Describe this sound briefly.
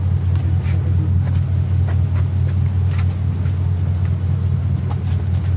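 Steady low rumble of an engine running close by, with scattered knocks and rustles of a handheld camera being jostled.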